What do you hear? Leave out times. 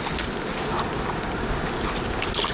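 Steady wind noise buffeting the microphone outdoors.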